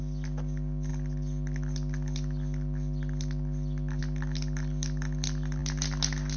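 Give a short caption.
Aerosol spray-paint cans rattling in short bursts as they are shaken and handled, several times, over a steady low hum.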